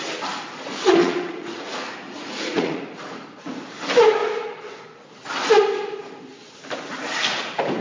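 A hockey goalie's skate blades scraping and his leg pads thumping on the ice as he shuffles and T-pushes side to side, one scrape every second or so.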